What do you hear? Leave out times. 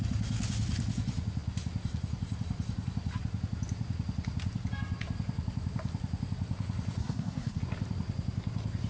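A small engine running steadily with a low, rhythmic pulse.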